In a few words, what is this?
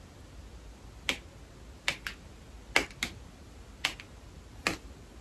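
clicks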